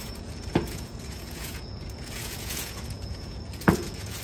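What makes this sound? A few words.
ambience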